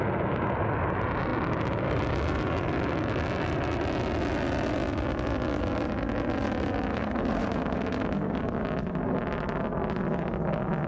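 Minuteman III missile's solid-fuel first-stage rocket motor burning in the climb after launch: a loud, steady rushing noise with a crackle that grows in the last few seconds.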